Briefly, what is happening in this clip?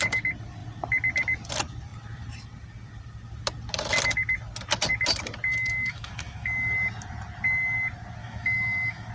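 Car keys jangling and clicking as the key goes into a Honda's ignition and is turned to on, the engine not yet cranked.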